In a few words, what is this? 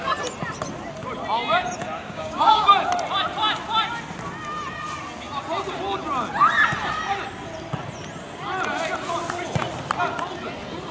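shouting voices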